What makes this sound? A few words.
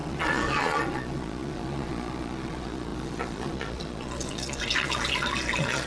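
pouring water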